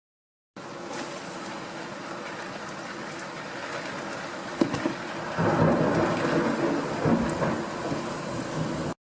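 Heavy thunderstorm downpour hissing steadily. About four and a half seconds in comes a sharp crack of thunder, followed by a loud low thunder rumble that rolls for about three seconds. The sound starts and stops abruptly with silent gaps at the beginning and near the end.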